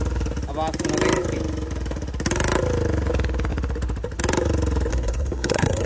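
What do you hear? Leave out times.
A motorcycle engine running, its pitch rising and falling a few times, with voices in the background and a few sharp knocks.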